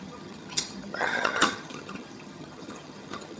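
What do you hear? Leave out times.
Light clicks and taps from eating and from handling an insulated water bottle and its screw cap.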